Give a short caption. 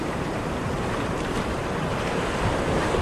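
Steady rushing noise of wind and waves.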